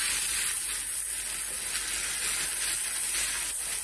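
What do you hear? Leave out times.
A thick onion and herb sauce sizzling steadily in a frying pan as a wooden spoon stirs it, with a few soft scrapes of the spoon against the pan.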